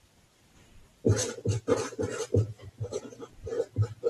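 Felt-tip marker writing digits on paper: a faint run of short pen strokes starting about a second in.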